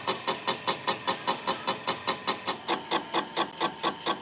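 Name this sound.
machine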